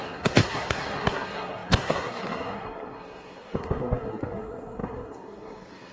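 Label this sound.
bangs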